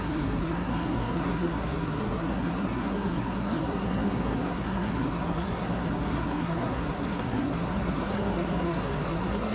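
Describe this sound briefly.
JCB 3DX backhoe loader's diesel engine running steadily and loudly, heard close up while the backhoe digs.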